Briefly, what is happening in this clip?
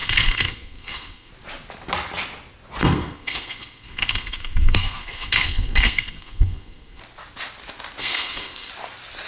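Scattered knocks and clunks of things being handled and set down.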